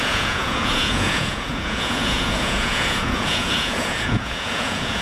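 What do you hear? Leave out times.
Steady drone of a propeller aircraft's engines heard inside the cabin at an open jump door.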